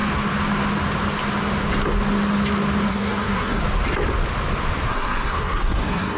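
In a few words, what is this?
insects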